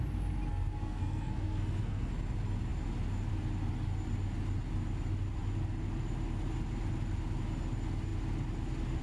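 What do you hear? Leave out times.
Heavy crawler excavators' diesel engines running steadily under working load.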